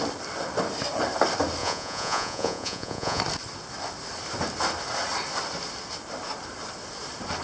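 Boots knocking and scuffing on the rungs of a wooden ladder in an uneven rhythm during a climb, over a steady faint hiss.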